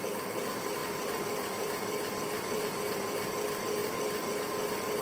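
Steady background hiss with a faint, even hum: room tone from the recording, with no distinct event.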